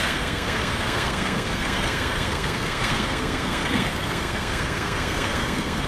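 Small waves lapping and washing over a pebble shore and splashing against rocks: a steady wash of water that swells a little with each wave.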